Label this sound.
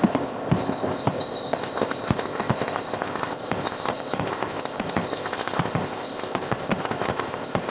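fireworks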